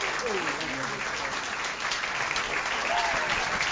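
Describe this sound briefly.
Live audience applauding with some cheering.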